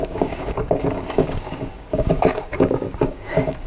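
Hands squishing and kneading a soft raw stuffing of ground pork, cream cheese and shredded cheddar in a bowl: an irregular run of short, soft squelches and slaps.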